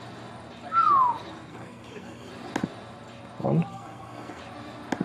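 Two sharp computer-mouse clicks, about two and a half seconds apart, each followed shortly by a spoken count. About a second in there is a short, high squeak that falls in pitch.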